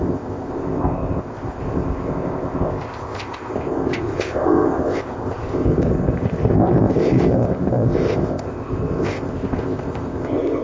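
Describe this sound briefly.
Handling noise from an aluminium stepladder being moved and climbed while a trailer cover is worked into place.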